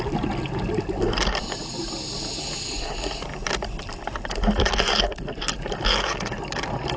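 A scuba diver's regulator breathing, heard underwater through the camera housing. There is a hiss about one and a half seconds in, then shorter bubbling bursts about four and a half and six seconds in, over a constant low water rumble.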